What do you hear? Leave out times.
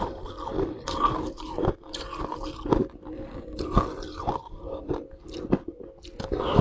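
Frost-covered ice blocks being bitten and chewed close to the microphone: a dense run of crisp, irregular crunches, with a few heavier bites standing out.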